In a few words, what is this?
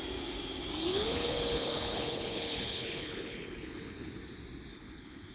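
ducted fan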